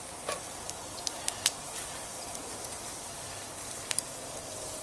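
Campfire crackling faintly: a few short, sharp pops scattered over a low steady hiss.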